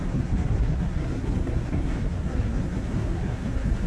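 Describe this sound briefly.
Motorcycle engine and wind rushing over the bike-mounted microphone, a steady dense rumble as the motorcycle is ridden at speed on the road. The bike is working hard: the rider says it is struggling to keep up.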